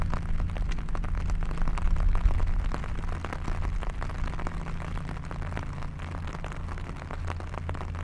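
Wind buffeting the microphone outdoors: a steady low rumble with constant crackling gusts.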